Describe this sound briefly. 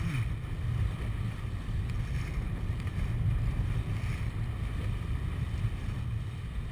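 Wind buffeting the microphone over the steady rush of water along the hull of a 470 sailing dinghy under way.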